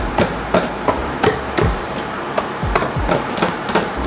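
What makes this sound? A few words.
mixing bowl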